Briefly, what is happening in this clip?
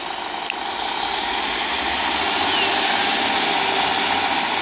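Class 150 Sprinter diesel multiple unit arriving slowly at the platform, its underfloor diesel engines running steadily and growing louder as it draws near.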